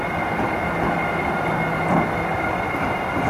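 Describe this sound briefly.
Siemens Vectron electric locomotive running light past at low speed, with a steady hum and a steady high whine.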